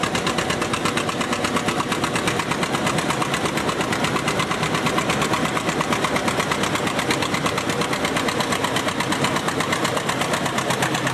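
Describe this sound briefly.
Unstyled John Deere two-cylinder tractor engine running steadily under load as it pulls a weight sled, its exhaust beat even throughout.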